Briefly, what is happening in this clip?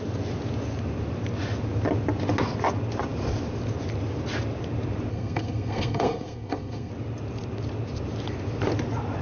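Plastic push-pin retainers clicking as they are pressed in and locked into a plastic radiator cover panel: about ten separate sharp clicks spread out.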